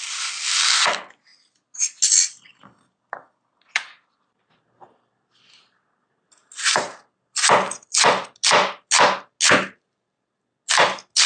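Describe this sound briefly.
Kitchen knife slicing an onion on a bamboo cutting board.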